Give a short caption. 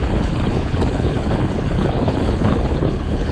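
BMW R1100RT boxer-twin motorcycle riding at road speed, its engine rumble mixed with heavy wind buffeting on the microphone and spray from the wet road.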